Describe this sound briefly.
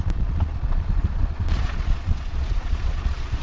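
Wind buffeting and low road rumble on a camera mounted beside a car's front wheel, with the tyre crunching over a gravel and leaf-covered dirt road and small stones ticking.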